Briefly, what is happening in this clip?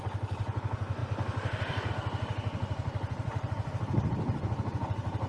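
Motorbike engine running steadily while riding along a lane.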